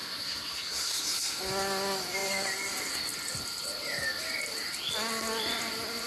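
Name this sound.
bumblebee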